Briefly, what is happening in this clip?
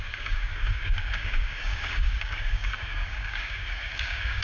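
Hockey skate blades scraping and carving across the rink ice, with a low wind rumble on the skater's body-worn camera microphone. A few sharp clacks stand out along the way.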